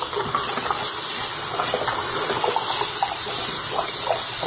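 Bathroom sink faucet running a steady stream into the basin, shut off about four and a half seconds in. A wet microfiber cloth rubs over the porcelain bowl under the running water.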